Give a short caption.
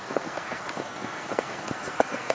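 Football pitch sounds: distant players' voices calling, with scattered short thuds of running footsteps.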